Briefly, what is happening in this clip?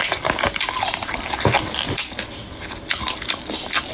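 Close-miked eating of marinated chicken feet with Sichuan peppercorns: a dense run of biting, crunching and wet chewing clicks, with a plastic bag of sauce crinkling as it is handled.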